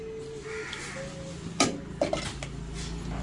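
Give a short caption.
Metal ladle scraping and clinking against an aluminium cooking pot and a steel strainer while porridge is scooped and strained.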